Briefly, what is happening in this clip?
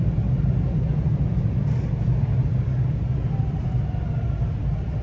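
TTC Line 2 T1 subway train decelerating into a station, heard from inside the car: a loud, steady rumble from the wheels and running gear that slowly fades as the train slows.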